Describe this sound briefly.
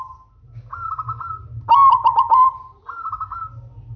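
Silver-coloured zebra dove (perkutut) cooing loudly.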